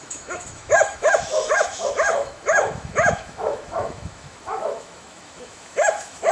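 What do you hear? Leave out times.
Young border collie barking rapidly in quick runs of short barks.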